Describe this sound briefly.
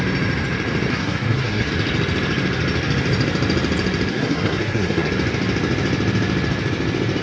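Steady outdoor background rumble on a walk along a campus path.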